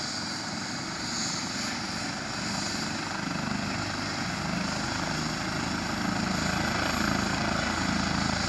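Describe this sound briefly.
Airbus H135 helicopter's twin turbine engines starting up on the ground.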